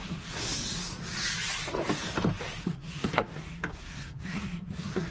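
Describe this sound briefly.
Hand rubbing strokes against a hard surface, as in sanding.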